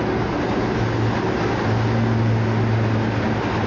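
Steady engine drone and road noise from inside a moving truck's cab as it drives through a road tunnel, with a low hum that grows stronger about two seconds in.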